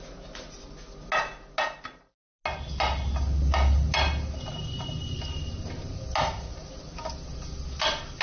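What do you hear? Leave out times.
Wooden spatula knocking and scraping against a nonstick frying pan as cashew halves are stirred in ghee: a dozen or so separate clicks and taps, spread out.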